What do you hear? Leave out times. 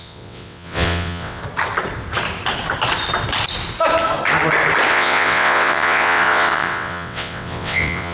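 A table tennis ball clicking sharply off bats and table during a rally, in a reverberant sports hall.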